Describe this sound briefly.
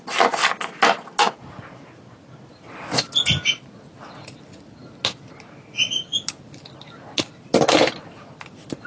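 Disposable vapes being taken apart by hand and with small tools: scattered clicks, taps and crinkling of thin metal casing and plastic.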